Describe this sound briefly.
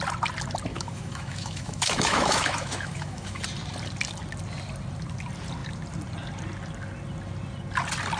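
Water splashing and sloshing in a plastic tub as a young black leopard paws and steps about in it, in irregular bursts.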